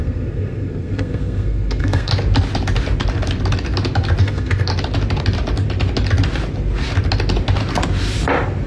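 Rapid, irregular clicking of typing on a computer keyboard, starting about one and a half seconds in and going on for several seconds, then one sharp, louder knock just before the end.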